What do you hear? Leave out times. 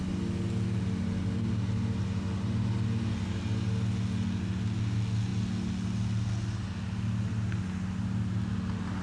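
Riding lawn mower engines running steadily while cutting a field of grass.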